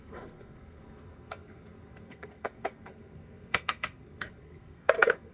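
Irregular light clicks and taps of soap-making utensils and containers being handled, about a dozen over a few seconds, with a louder knock near the end. A faint steady high hum runs behind.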